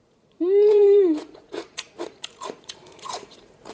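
A person biting and chewing a soy-sauce-pickled cucumber (oiji). A short hummed 'mm' comes about half a second in, then crisp crunches several times a second. The crunch, 'crunchy and crisp' to chew, is the sign of firm, well-pickled oiji.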